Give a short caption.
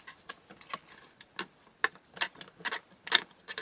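Light, irregular clicks and ticks of a screwdriver turning a small screw into its thread, fastening a newly fitted power transistor to its heatsink on a TV power-supply board.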